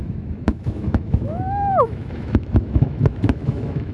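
Aerial fireworks shells bursting: a rapid, irregular run of sharp cracks and bangs over a steady low rumble.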